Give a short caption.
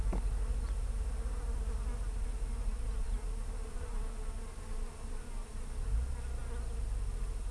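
Flying insects buzzing, a steady drone that wavers slightly in pitch, over a low rumble.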